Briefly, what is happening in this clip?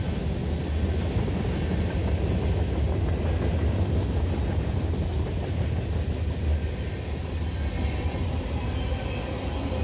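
Freight cars of a mixed manifest train, tank cars and covered hoppers, rolling past close by: a steady, loud rumble of steel wheels on the rails.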